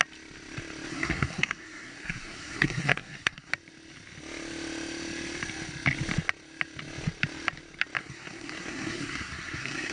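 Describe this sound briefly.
Dirt bike engine revving up and down, the throttle opening and closing over and over while riding a rough trail, with frequent sharp knocks and rattles from the bike jolting over bumps.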